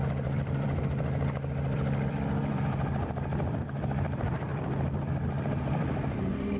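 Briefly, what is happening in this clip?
Light two-bladed helicopter flying overhead.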